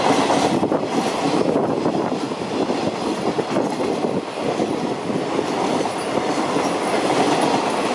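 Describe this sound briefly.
JR Freight container train hauled by an EH500 electric locomotive passing through at speed.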